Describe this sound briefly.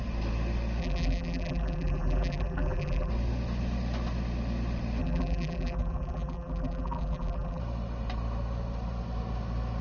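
Diesel engines of a JCB 3DX backhoe loader and a tipper lorry running steadily while the loader digs and loads soil.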